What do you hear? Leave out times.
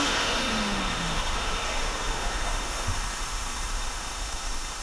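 Electric 1:7-scale Bell 230 RC helicopter on the ground with its rotor turning, the motor giving a steady whine.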